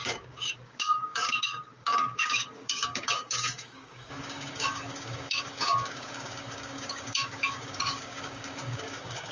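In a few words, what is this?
ladle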